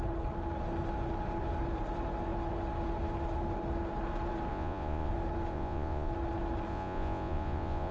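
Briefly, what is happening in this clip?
Steady wind and road noise from a cycling action camera.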